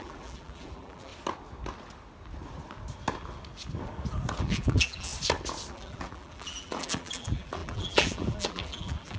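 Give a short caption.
Tennis ball being struck by racquets and bouncing on a hard court during a rally, a series of sharp pops at uneven spacing, with players' footsteps.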